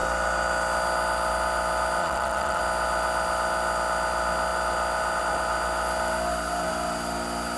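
ProtoTRAK RMX CNC bed mill running a programmed cut: the spindle turns at about 3500 rpm while the end mill feeds down into the workpiece to start a slot, with mist coolant spraying. A steady hum and whir made of several held tones over an even hiss.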